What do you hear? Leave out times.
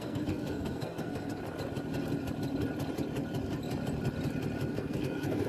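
1967 Pannonia P10's 250 cc two-stroke single-cylinder engine running as the bike rides along, its note shifting up and down a few times with the throttle.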